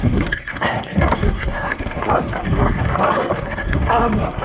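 Mountain bike rolling down a dry dirt singletrack: tyres on the dirt and the bike rattling over bumps in uneven bursts, with wind buffeting the microphone.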